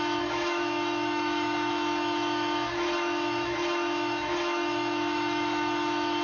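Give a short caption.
Green Bay Gamblers hockey goal horn sounding one loud, steady, sustained blast with several tones together.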